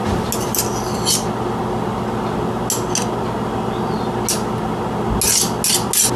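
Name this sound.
kitchen utensils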